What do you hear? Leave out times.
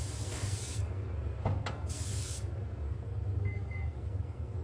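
Steady low rumble of a paint booth's ventilation running.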